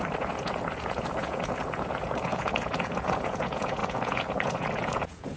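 Kimchi stew boiling hard in a pot, bubbling and popping steadily; the sound cuts off about five seconds in.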